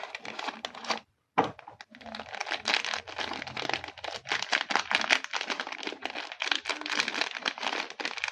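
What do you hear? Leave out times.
A bar soap's paper wrapper and cardboard box crinkling and tearing as they are pulled open and peeled off by hand. The crackling runs almost throughout.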